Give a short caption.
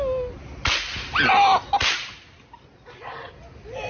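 Several sharp smacks, about four in all.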